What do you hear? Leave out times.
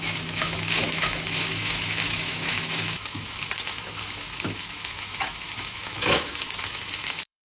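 Egg, greens and rice sizzling and crackling in oil in a frying pan, with taps and scrapes of a wooden spatula stirring.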